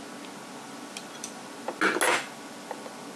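Steel slip-joint pliers clacking: two sharp metallic clacks about a quarter second apart, about two seconds in, after a few faint ticks.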